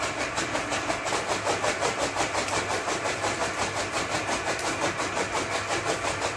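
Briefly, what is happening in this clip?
Powered chaff cutter chopping green fodder as it is fed in: a steady machine whir with a rapid stream of blade chops.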